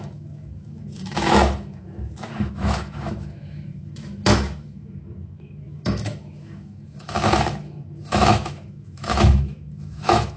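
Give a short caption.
Kitchen knife chopping a bundle of gandana (Afghan leek) greens on a wooden cutting board.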